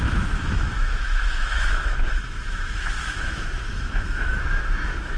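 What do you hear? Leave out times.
Wakeboard being pulled across lake water by a cable tow: wind buffets the camera's microphone and water rushes under the board, over a steady high whine that wavers slightly in pitch.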